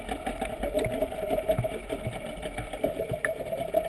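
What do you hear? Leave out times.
Boat engine running steadily, heard muffled through the water by a camera held underwater.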